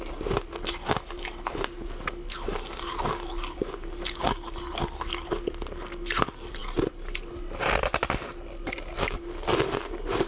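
Close-up crunching and chewing of frosty, purple-tinted ice chunks: a dense run of irregular crisp cracks and crackles, with a faint steady hum underneath.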